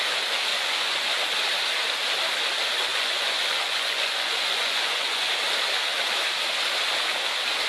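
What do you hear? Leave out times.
Small forest stream running over rocks and little cascades into pools: a steady rush of water.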